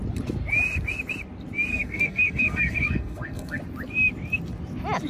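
Guinea pigs wheeking: runs of short, high squeaks, some rising, the begging call of guinea pigs being offered pear slices.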